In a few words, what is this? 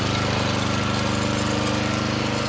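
tiller engine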